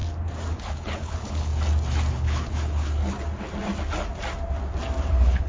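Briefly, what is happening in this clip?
Wind buffeting the microphone with a heavy rumble, over the hiss of a garden hose spray nozzle rinsing water onto a car's bodywork.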